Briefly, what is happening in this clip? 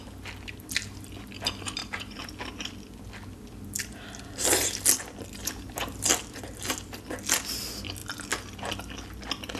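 Close-miked eating of spicy ramen noodles: a few short, loud slurps of noodles, with chewing, crunching and chopsticks clicking against the bowl in between.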